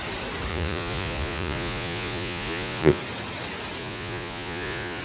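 Heavy wind-blown rain pouring down in a steady, even hiss. About three seconds in comes a single brief sharp tap.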